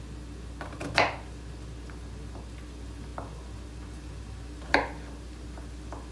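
Chef's knife cutting celeriac into cubes on a wooden cutting board: two sharp knocks of the blade on the board, about a second and a half and about four and a half seconds in, with a few lighter taps between. Under them a faint, steady sizzle of onions frying in the pan.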